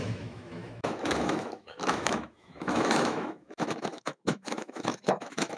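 Plastic Rubik's cubes being handled and shifted on a tabletop, with rough sliding and rustling at first. Then comes a run of quick clicks as the cube layers are turned.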